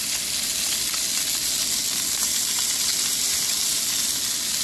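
Fish fillets sizzling steadily in a ridged grill pan on a camping gas stove.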